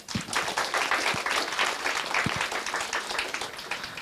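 Audience applauding faintly, a quick patter of many hands clapping that thins out and dies away near the end.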